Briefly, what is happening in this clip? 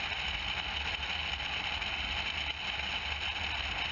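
Loud, steady wind noise on a camera mounted outside a high-wing light aircraft in flight, over the constant drone of the plane's engine and propeller.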